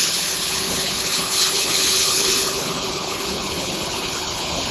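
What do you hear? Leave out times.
An automatic weighing-filling and capping production line running, with a steady mix of motor hum and hiss from its conveyors and machines.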